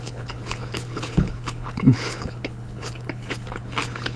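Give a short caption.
Close-miked biting and chewing of a burger.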